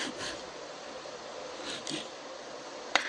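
Junior hacksaw cutting through a wooden lure body held in a vise: a few short rasping strokes, then a quick cluster of sharp cracks and clicks near the end, the loudest sounds, as the cut breaks through and the piece comes free.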